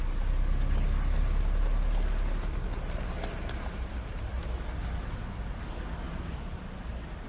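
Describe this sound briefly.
City street traffic.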